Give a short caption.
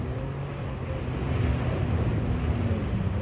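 Jet ski engine running at speed.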